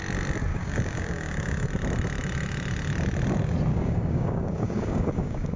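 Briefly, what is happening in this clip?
Steady rush of wind on the microphone with road and engine noise from a moving vehicle.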